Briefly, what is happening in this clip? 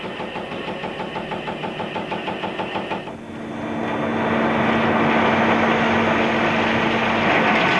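Sheet-metal punch press stamping in a rapid, even rhythm.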